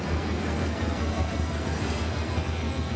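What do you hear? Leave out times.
Long freight train running past, with a heavy low rumble from the locomotives and the wagons' wheels clicking and squealing on the rails.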